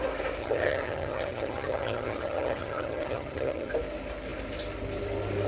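Clear-glue slime being mixed in a bowl: soft wet, sticky liquid sounds with scattered small clicks, over a faint steady low hum.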